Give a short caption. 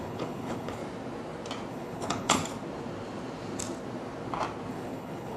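Irregular small clicks and taps of a hand screwdriver working small screws out of a Dell Inspiron 3576's plastic bottom case, with the odd knock of the case being handled.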